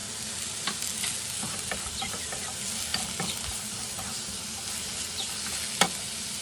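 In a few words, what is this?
frying food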